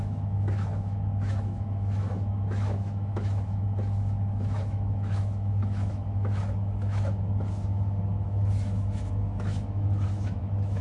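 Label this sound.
bakery machinery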